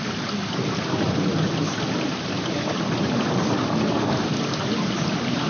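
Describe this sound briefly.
Steady rain falling in a thunderstorm.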